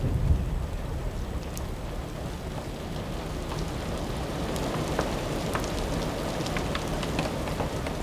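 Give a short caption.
Steady rain falling, with low rumbles of thunder.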